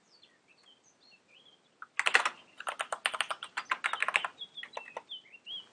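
Typing on a computer keyboard: a quick, uneven run of keystrokes starting about two seconds in and lasting about three seconds.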